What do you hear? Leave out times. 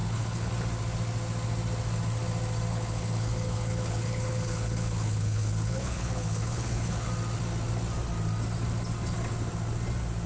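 Caterpillar crawler dozer's diesel engine running steadily as the machine moves with its blade down.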